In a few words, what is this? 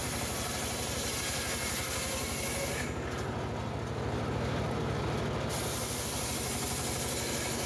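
circular saw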